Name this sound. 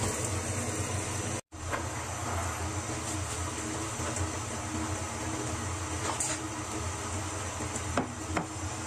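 tap water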